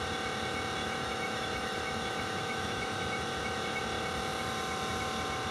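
Electric pottery wheel running at a steady speed, its motor giving a constant hum with a high whine.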